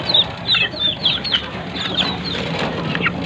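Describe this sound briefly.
Several young chickens chirping and clucking in quick, short calls as they feed, with sharp taps of beaks pecking at feed in a clay bowl.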